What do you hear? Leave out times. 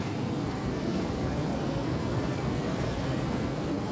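Muddy floodwater rushing along a street and pouring through gateways in a steady, unbroken torrent.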